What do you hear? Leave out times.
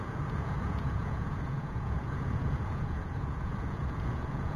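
Steady low rumble of a vehicle on the move: road and wind noise, with no distinct engine note.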